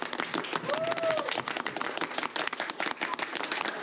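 A group of people clapping their hands, many quick sharp claps overlapping throughout, with voices and a short rising-and-falling call about a second in.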